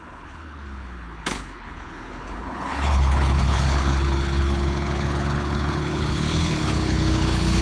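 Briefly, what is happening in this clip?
Road vehicle engines passing by.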